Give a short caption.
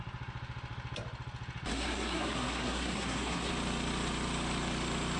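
Small gasoline engine running at a steady speed.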